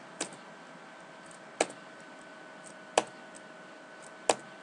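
Computer keyboard key pressed four times at an even pace, about one press every second and a half, over a faint steady hum. The key is tapped in time to place markers on a video editor's timeline.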